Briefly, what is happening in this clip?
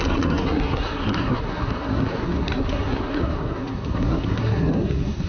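Wind rushing over the microphone, with rolling noise from an electric mountain bike riding at speed along a trail.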